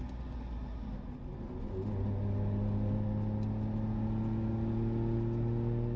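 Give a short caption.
Two-stroke three-cylinder Saab engine heard from inside the car.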